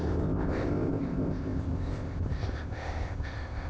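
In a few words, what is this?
ATV engine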